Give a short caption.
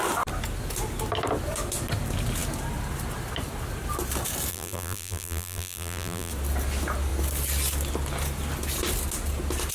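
Vegetables being handled and washed in a stainless steel bowl: scattered knocks and scrapes.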